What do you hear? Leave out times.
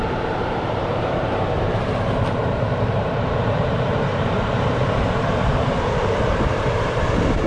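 Off-road 4x4 driving on a rough dirt trail.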